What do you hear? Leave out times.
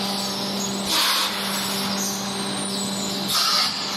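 Automatic pulp egg tray forming machine running.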